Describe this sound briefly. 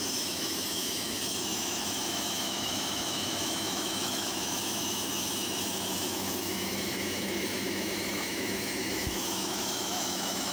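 Corn stalk silage round baler running: a loud, steady mechanical din.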